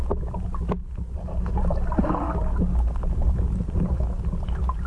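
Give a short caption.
Muffled underwater sound picked up by a submerged camera: a steady low rumble of moving water with bubbly gurgles and scattered small clicks.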